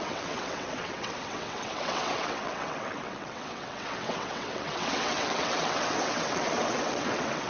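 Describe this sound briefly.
Sea waves washing against a rocky shore.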